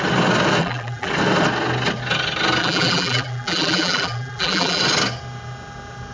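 Wood lathe running while a turning tool cuts into a spinning oak mortar blank in about five short passes, each a rush of cutting noise over the motor's steady hum. Near the end the tool is off the wood and only the lathe runs.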